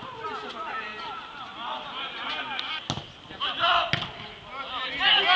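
Footballers' shouts and calls on the pitch throughout, louder near the end. A sharp thud of a ball being kicked comes a little past halfway, with a second knock about a second later.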